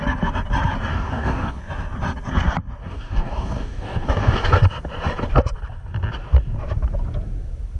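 Irregular low rumbling with many short knocks and bumps from a small rowboat's hull: water slapping against it and things moving aboard, with a brief lull about three seconds in.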